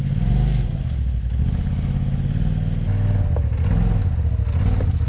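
Side-by-side UTV engine idling with a steady low hum.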